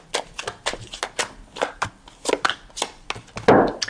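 Tarot cards being shuffled by hand, a run of light, irregular clicks. Near the end, cards and the deck are set down on a wooden table with a louder knock.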